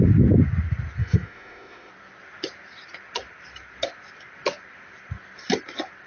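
Tarot cards being handled and laid on a cloth-covered table: a burst of low rustling and bumping in the first second and a half, then scattered light clicks and taps as cards are drawn from the deck and set down.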